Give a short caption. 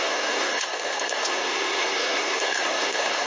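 Computer keyboard keystrokes: scattered single clicks.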